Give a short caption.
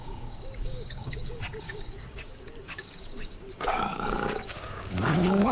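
Wild animal sounds in the bush.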